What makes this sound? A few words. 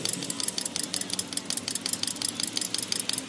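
vehicle engine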